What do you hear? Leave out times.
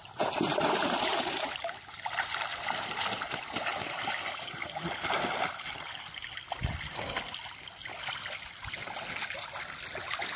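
Pekin ducks and Danish geese bathing in pond water.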